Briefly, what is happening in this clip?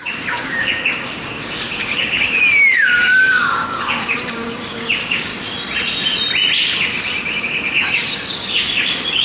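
Forest birds chirping and calling over a faint ambient hiss, many short overlapping calls.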